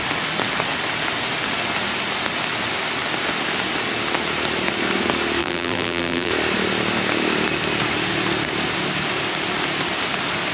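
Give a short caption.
Heavy rain falling steadily, a dense even hiss.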